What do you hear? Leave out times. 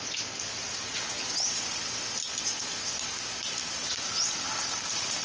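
Battered water spinach leaves frying in shallow oil in a pan: a steady sizzle peppered with frequent small crackling pops.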